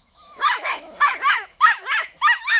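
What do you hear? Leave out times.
A dog yipping and barking in high-pitched calls.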